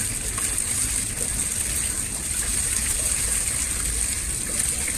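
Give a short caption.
Water rushing and washing along the hull of a large river tanker passing close by, over a steady low rumble from the ship's engines.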